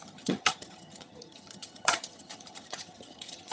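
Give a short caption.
Wrapping paper crinkling and rustling as hands fold and press it around a cardboard shoe box, with irregular sharp crackles and taps.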